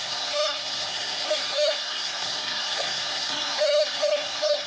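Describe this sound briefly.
CNC router spindle carving relief into wood with a small end mill.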